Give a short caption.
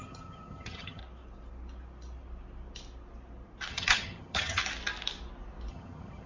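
Chrome-plated stainless-steel dish rack parts clinking and clattering as they are handled and fitted together.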